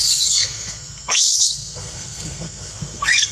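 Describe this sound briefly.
Infant macaque screaming in distress, a long series of short, loud, harsh screeches with a few quick rising squeaks among them.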